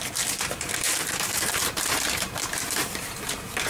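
Thin plastic bag crinkling and rustling in a dense, uneven run of crackles while cotton swabs are pulled out of it.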